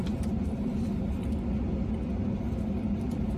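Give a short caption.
Steady low rumble of a vehicle running, heard inside its cabin.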